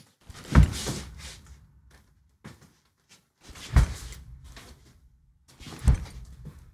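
Three heavy thuds, about half a second in, about three and a half seconds in and about five and a half seconds in, each trailing off in a low rumble.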